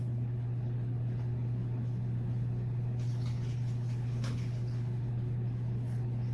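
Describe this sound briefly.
Steady low electrical or ventilation hum of room tone, with a few faint short noises scattered through it.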